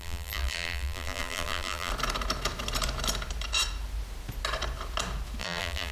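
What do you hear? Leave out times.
Metal hand tools clicking and clinking as a bit socket works the screws of a motorcycle's handlebar clamp.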